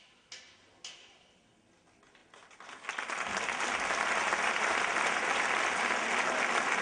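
Three sharp cracks about half a second apart, then a crowd breaks into loud, sustained applause from about two and a half seconds in.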